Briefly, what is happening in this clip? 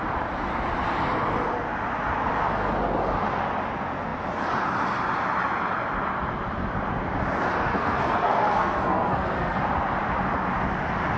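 Motorway traffic passing: lorries and cars with tyre noise and diesel engine drone, swelling and easing as each vehicle goes by.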